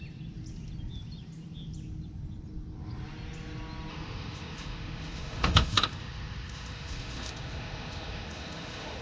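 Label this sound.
bird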